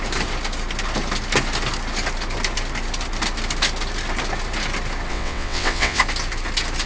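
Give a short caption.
Heavy rain pelting a vehicle's roof and windshield, heard from inside the cab: a steady, dense crackle of drops.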